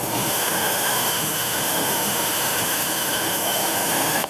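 Handheld electric spin scrubber running, its rotating brush scrubbing a bathtub's surface with a steady whirring hiss that cuts off abruptly near the end.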